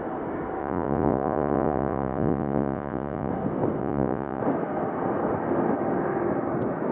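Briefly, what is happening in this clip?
Boeing 787-9's GEnx turbofan engines running at high power as the airliner rolls along the runway: a steady jet roar with a faint whine.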